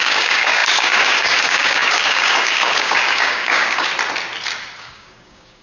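Audience applauding with a dense patter of hand claps that fades out about four and a half seconds in.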